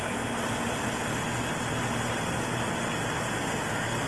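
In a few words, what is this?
engine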